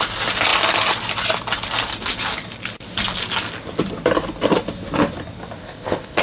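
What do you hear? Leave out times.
Foil-wrapped baseball card packs crinkling and rustling as they are pulled from a cardboard hobby box and handled.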